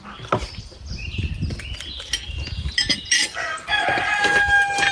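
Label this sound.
rooster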